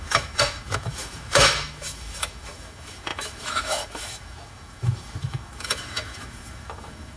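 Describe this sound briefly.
Pressed-steel toy truck parts being handled and fitted together, with intermittent metal clicks, clinks and knocks.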